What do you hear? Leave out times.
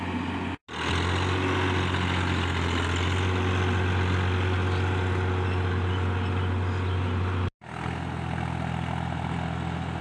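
Massey Ferguson diesel tractor engines running steadily in deep mud: a loud, even drone with a strong low hum.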